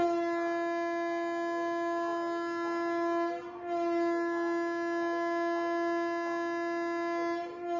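WAP-4 electric locomotive's horn sounded for departure: one steady, loud tone held in long blasts, broken very briefly twice and stopping near the end.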